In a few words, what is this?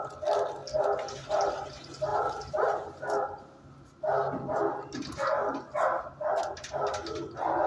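dog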